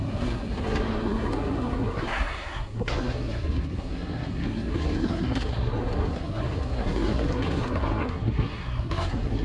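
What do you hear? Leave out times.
Wind buffeting a bike-mounted camera's microphone as a mountain bike rides fast down a dirt trail, with its knobby tyres rolling on the dirt and occasional knocks as the bike goes over bumps. The noise stays loud and steady apart from a few brief dips.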